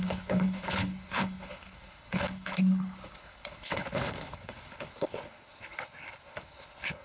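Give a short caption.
Insects, crickets, chirring steadily and high.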